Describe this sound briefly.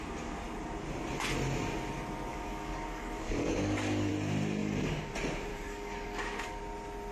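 Truck-mounted knuckle-boom crane with its hydraulics running, a steady whine over the truck's engine.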